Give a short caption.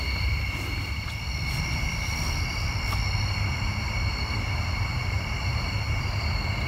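A steady chorus of crickets and other night insects, several continuous trilling tones at different pitches.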